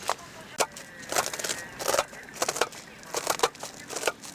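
Small knife chopping cabbage: about a dozen crisp cuts at an irregular pace.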